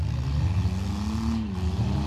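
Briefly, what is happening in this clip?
Engines of demolition derby compact cars revving over a steady low rumble, the pitch rising and falling again and again.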